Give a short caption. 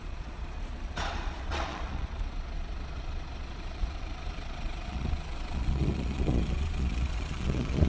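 City street traffic.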